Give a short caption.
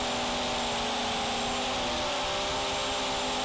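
A 250-size FPV racing quadcopter's brushless motors and propellers whining steadily from on board, the stacked pitch dipping and rising as the throttle changes, over a strong hiss of wind and prop wash.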